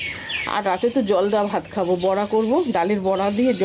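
A woman's voice talking, with short falling bird chirps near the start.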